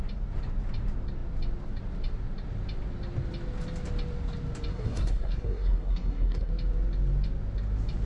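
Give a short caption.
Volvo coach driving in town, heard from the driver's seat: a steady low engine and drivetrain drone with road noise, faint whines that slowly rise and fall in pitch, and light ticks and rattles from the cabin.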